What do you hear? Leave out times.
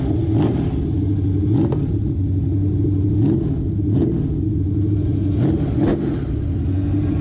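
GM 5.7 L Vortec small-block V8 running steadily on an engine stand through short open exhaust pipes, with scattered sharp cracks.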